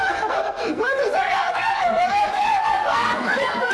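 People laughing hard, with a high-pitched, wavering laugh held almost without a break.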